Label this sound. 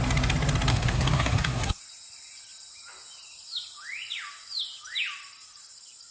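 toy motor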